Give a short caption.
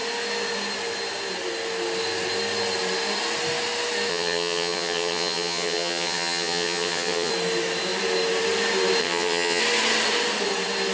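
Bissell PowerForce Helix bagless upright vacuum with an 8-amp motor, running steadily while vacuuming carpet.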